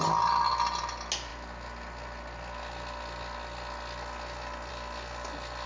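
Elitech SVP-7 two-stage 7 CFM electric HVAC vacuum pump starting up: loud for the first second, then settling to a steady running hum, with a sharp click about a second in.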